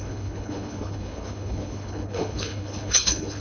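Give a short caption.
Light clinks of glassware and a utensil.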